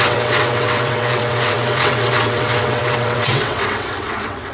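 Benchtop metal lathe with a permanent-magnet motor spinning a heavy, off-centre casting counterweighted with change gears: a steady motor hum and whine. A sharp click comes about three and a half seconds in, the whine stops, and the sound dies away as the spindle coasts down.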